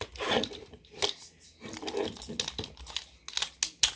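Hard plastic Beyblade launcher and carabiner grip being handled and fitted together: a run of short, sharp plastic clicks and rattles with some rubbing between them.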